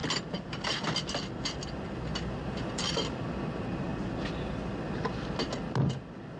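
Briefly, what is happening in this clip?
Steady airliner cabin rumble under a run of knocks, clatters and bumps from a man in a full-leg plaster cast shifting about in a cramped aircraft lavatory, his metal crutches knocking against the fittings.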